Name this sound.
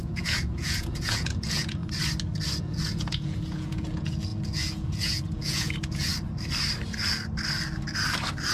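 scraper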